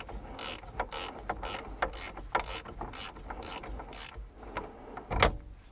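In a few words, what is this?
ratchet wrench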